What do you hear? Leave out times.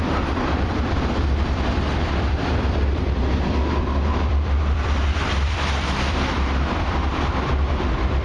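Freight train's tank cars and autorack cars rolling past: steady steel-wheel-on-rail noise, heavy in the low end.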